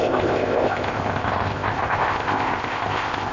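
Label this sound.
wind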